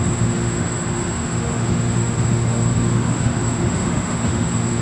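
Outdoor ambience: a steady, high-pitched insect trill over a low, even hum.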